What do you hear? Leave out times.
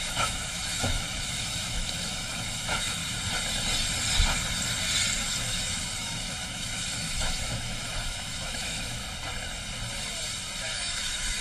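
Passenger train carriage running along the line, heard at an open window: a steady rush of wind and wheel noise, with light clicks and knocks from the wheels on the track now and then.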